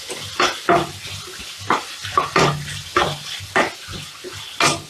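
Wooden spatula scraping and knocking against a nonstick kadai while stirring sliced onions frying in oil, in irregular strokes roughly every half second to second.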